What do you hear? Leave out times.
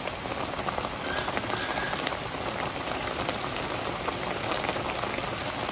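Egg, tomato and chili mixture simmering in a nonstick wok: a steady bubbling and light sizzling with faint tiny pops.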